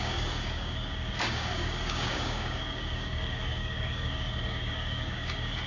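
Jeep-mounted electric winch running under load as it hauls in the cable to raise the tower, a steady whine over a low hum. One sharp click comes a little under one and a half seconds in.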